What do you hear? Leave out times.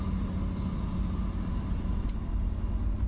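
Toyota LandCruiser 76 Series V8 turbo-diesel driving on a dirt bush track.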